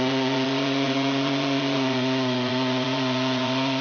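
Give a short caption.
Poulan Pro PR4218 42cc two-stroke chainsaw revved to full throttle and cutting through a large log. The engine pitch dips slightly now and then as the chain bites under load.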